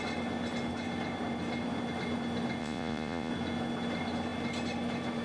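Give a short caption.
Wheel loader running with its REMU WL 450 screening bucket screening wood mulch: a steady mechanical hum of engine and hydraulics, with a constant fine rattle as the material is shaken through the screen.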